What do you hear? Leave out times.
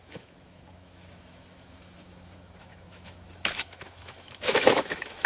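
Dog-training dumbbells being pulled down by a dog.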